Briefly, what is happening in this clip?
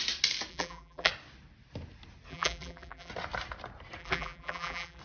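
Scattered small clicks and taps of a screwdriver and hands working the hinge screws on a laptop's metal and plastic chassis.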